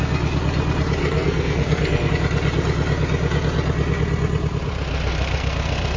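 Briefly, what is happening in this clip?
Case VAC tractor's four-cylinder engine idling steadily.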